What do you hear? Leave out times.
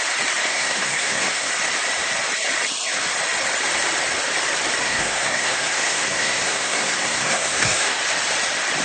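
Giant horizontal band sawmill running, a steady even machine noise.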